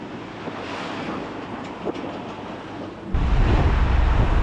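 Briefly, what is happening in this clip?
Wind on the microphone.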